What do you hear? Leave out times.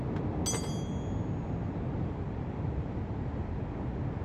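Steady low rumble of road traffic.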